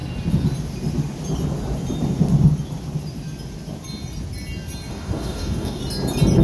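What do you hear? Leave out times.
Thunder rumbling in several swells over steady rain.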